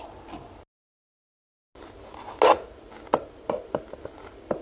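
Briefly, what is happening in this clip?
Handling noise: irregular clicks, taps and short scraping rustles.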